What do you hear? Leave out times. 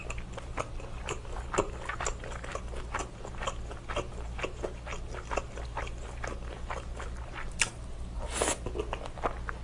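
Close-miked eating sounds: a person biting and chewing a spicy chicken skewer and tteokbokki rice cakes.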